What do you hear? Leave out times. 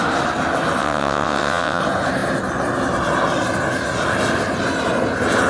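Gas blowtorch flame burning steadily as it scorches the surface of wooden boards to char them.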